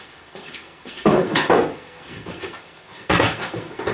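Knocks and clatter of household objects being handled, in two loud clusters: one about a second in and another near the end.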